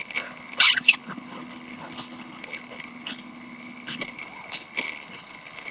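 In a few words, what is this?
dog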